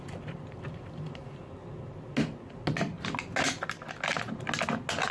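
Plastic wrapping on an LOL Surprise toy ball crinkling and crackling as it is peeled off by hand: a quick, irregular run of sharp crackles starting a little before halfway through.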